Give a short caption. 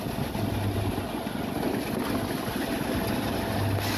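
Concrete pump truck running steadily while pumping ready-mix concrete through its boom hose.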